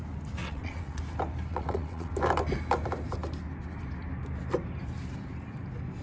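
Light metallic clicks and scrapes of an oil filter wrench being fitted around a lawn mower's spin-on oil filter and worked against it, the loudest cluster about two seconds in, over a steady low hum.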